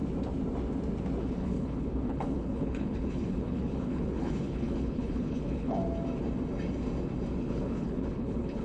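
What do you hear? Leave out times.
Steam locomotive rolling slowly during a shed shunt, heard from between its frames beside the inside motion: a steady low rumble with a few short squeaks and clicks.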